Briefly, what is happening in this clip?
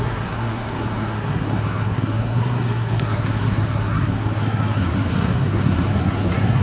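Steady low hum of a car's engine and road noise heard from inside the cabin.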